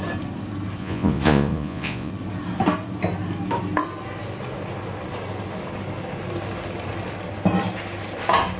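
Aluminium cooking-pot lid and ladle clanking as the lid is handled and lifted off a pot of simmering spinach: a handful of sharp metal knocks, loudest near the start and again late on, over a steady low hum.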